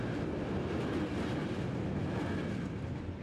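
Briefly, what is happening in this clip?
Freight train of log-loaded wagons rolling past at close range: a loud, steady rumble with wheels clattering over the rail joints.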